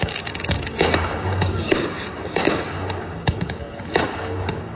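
Fireworks display: aerial shells bursting with five loud, sharp bangs at irregular intervals, the first about a second in and two of them almost together, with faint crackling between.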